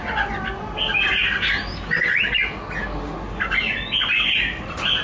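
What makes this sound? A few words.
bulbul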